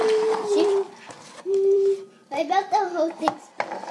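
A child's voice: a drawn-out hum of about a second, a second shorter hum around the middle, then a few quick words.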